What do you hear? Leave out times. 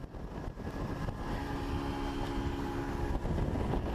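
Motorboat under way, heard from on board.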